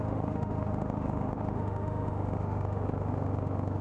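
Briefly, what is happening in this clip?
Triumph Thunderbird's parallel-twin engine running under way.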